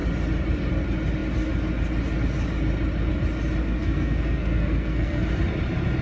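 Canal tour boat's engine running steadily, a low, even drone heard on board.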